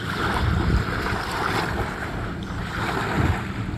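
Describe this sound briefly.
Small waves lapping and washing up onto a sandy shore in repeated swells, with wind buffeting the microphone.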